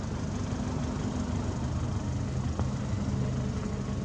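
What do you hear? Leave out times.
An engine running steadily, a low hum under constant hiss.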